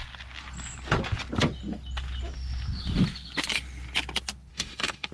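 Gear being handled: an irregular string of knocks, clicks and rattles, the sharpest a knock about half a second in.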